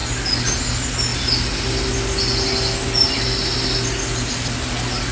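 Broccoli slaw sizzling steadily in a hot pan, with a steady low hum under it and a few faint high trilling chirps in the middle.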